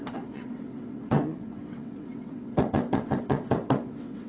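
Knife chopping on a cutting board: a single chop about a second in, then a quick run of about seven chops near the end.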